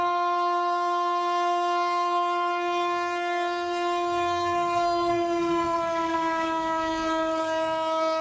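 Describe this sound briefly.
Locomotive horn, sounded by a single locomotive passing at speed on a speed trial. A short blast comes first.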